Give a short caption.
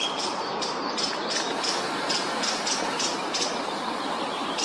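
Steady background hiss.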